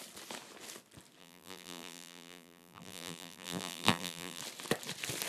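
Packaging crinkling and rustling as it is handled, with small crackles throughout and one sharp click about four seconds in.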